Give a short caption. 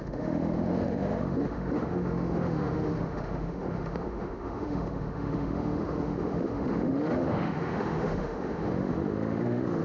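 Dirt bike engine pulling along a trail, its pitch climbing and dropping back again and again as the throttle is opened and closed.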